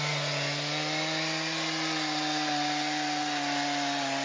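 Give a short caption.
Stihl chainsaw running at high revs while cutting through seasoned oak logs, its engine note sagging slightly as the chain bites.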